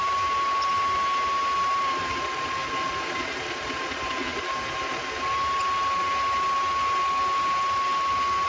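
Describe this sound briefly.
Mini lathe running with a steady high motor whine while a tailstock drill bores into the spinning workpiece.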